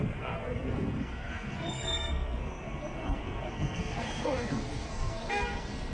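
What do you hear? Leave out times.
Cars moving through a city intersection.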